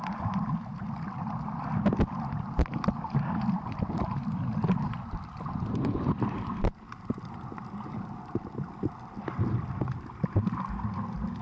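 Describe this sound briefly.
Underwater audio picked up by a submerged camera: a muffled, churning rumble of moving water against the housing, with many small clicks and crackles through it.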